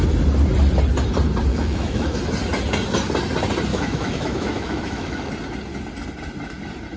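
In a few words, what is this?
freight train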